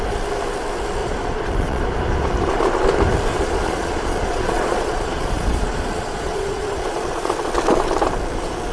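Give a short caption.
Electric bicycle being ridden at speed: wind rumble on the microphone and tyre noise on rough asphalt, with a steady hum that sounds like the e-bike's motor underneath.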